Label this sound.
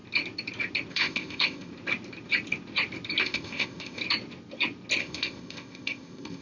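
curtain rod bracket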